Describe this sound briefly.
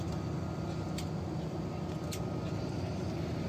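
Cabin noise inside a jet airliner rolling on the runway: a steady rumble from the engines and the ground roll, with a few sharp clicks.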